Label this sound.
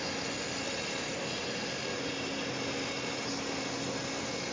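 CNC router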